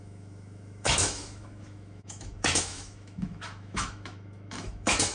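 Pneumatic nail gun driving nails into OSB wall sheathing: sharp shots each followed by a brief hiss of air, two in quick succession about a second in, then single shots near three and five seconds, with lighter knocks and footsteps between.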